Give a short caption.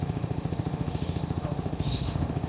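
Small engine running steadily with a fast, even chug, most likely the pump engine draining the pond through the hose.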